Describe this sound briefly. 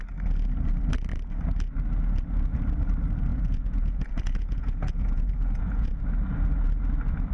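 Mountain bike riding over desert dirt, heard from a camera on the bike: a steady low rumble of wind and tyre noise, with frequent sharp clicks and rattles from the bike and the rough ground.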